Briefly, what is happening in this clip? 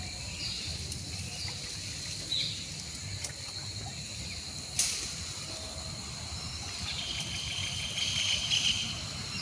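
Outdoor ambience of insects droning steadily in a high pitch, with scattered bird chirps and calls.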